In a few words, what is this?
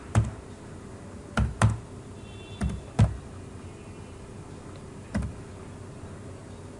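computer keyboard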